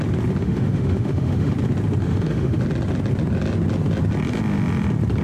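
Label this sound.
motorcycle engine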